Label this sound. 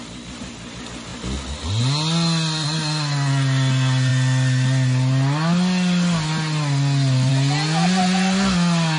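power tool engine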